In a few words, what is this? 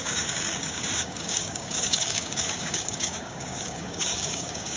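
aluminium foil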